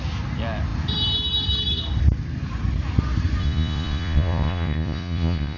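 Busy market background: a steady low rumble with faint voices around it, and a high-pitched steady tone starting about half a second in and lasting about a second.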